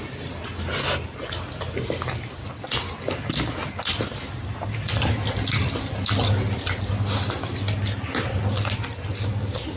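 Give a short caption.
A man chewing and biting with his mouth close to the microphone as he eats chicken noodles and a fried chicken lollipop by hand: a constant run of short, irregular eating clicks.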